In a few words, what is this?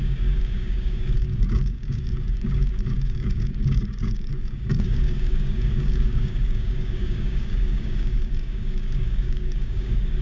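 airplane engine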